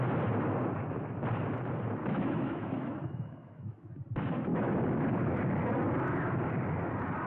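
Artillery battery of howitzers firing in volleys. A sudden volley of blasts rolls on into a long rumble, and a second volley breaks out about four and a half seconds in, rumbling until it fades near the end.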